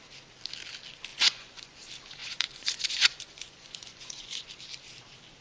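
Thin plastic wrapping crinkling and tearing as it is peeled off a Grodan rockwool grow cube, in scattered crackles with two sharper snaps, about one and a half and three seconds in.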